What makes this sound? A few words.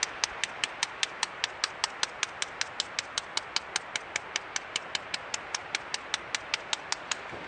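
spice shaker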